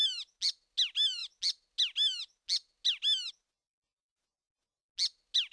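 Great kiskadee calling: shrill calls, each a sharp short note followed by a phrase of downward-slurred notes, four in quick succession, then after a pause one more near the end.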